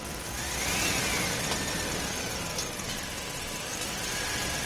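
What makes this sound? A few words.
engine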